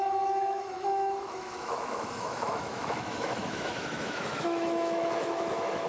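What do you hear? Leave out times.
Indian Railways locomotive horns sounding as trains pass.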